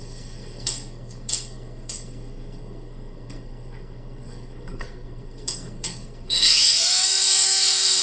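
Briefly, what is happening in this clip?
Cordless DeWalt drill drilling into a door through a lock-installation jig, running in three short bursts.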